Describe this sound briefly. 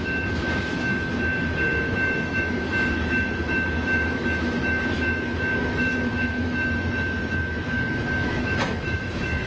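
Freight cars of a CN train, covered hoppers and tank cars, rolling steadily past at a grade crossing: a continuous rumble of steel wheels on rail. The crossing's warning bell rings over it in a steady high tone.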